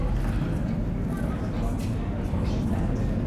Soundscapes > Indoors
A recording at a London underground station.